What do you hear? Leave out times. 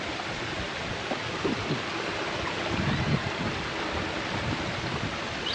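Waterfall and river water rushing steadily, with a few short high chirps now and then.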